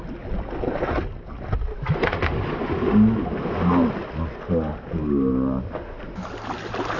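Seawater splashing and sloshing against the boat's hull as a sand tiger shark thrashes at the surface and swims free after the line breaks, with short excited voices over it in the middle.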